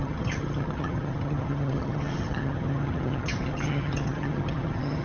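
Sipping through a straw from a tumbler, with swallowing and a handful of short wet mouth clicks and smacks over a steady low hum.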